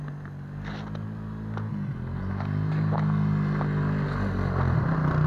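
Quad bike (ATV) engine running as it approaches, growing steadily louder, its pitch rising and dipping a little with the throttle.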